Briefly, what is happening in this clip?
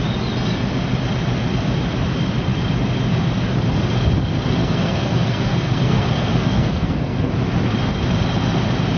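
Panama Canal electric towing locomotives ('mules') running on their rails alongside the ship: a steady low machine hum, with a thin high whine that comes and goes.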